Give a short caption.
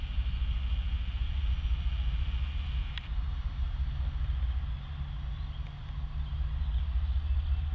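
Norfolk Southern freight train's tank and covered hopper cars rolling past on the rails: a steady low rumble.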